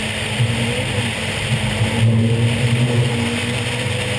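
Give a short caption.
A competition car's engine driven hard around a race circuit. It rises in pitch and drops back several times, with brief lulls at the gear changes, over steady wind noise.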